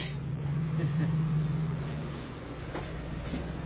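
Running noise inside an Odakyu 30000-series EXE Romancecar: a steady low hum over a rumble, the hum dropping away about two and a half seconds in, and a sharp click about three seconds in.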